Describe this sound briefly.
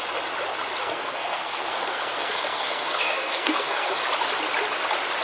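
Shallow stream running steadily over rocks, an even water noise.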